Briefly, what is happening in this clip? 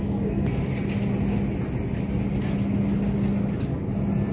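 Steady low hum with a haze of background noise.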